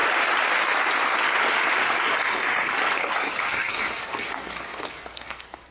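Studio audience applauding, loud at first and dying away near the end.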